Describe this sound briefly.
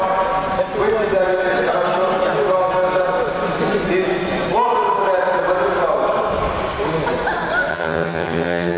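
Men's voices talking indistinctly, with no clear words.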